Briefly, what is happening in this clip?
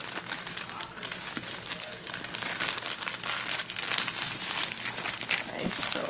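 Plastic poly mailer bag crinkling and rustling as a crochet doll is pushed and wrapped into it.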